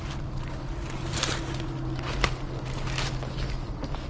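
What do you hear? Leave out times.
Footsteps crunching through dry fallen leaves, an irregular rustle with sharp crackles.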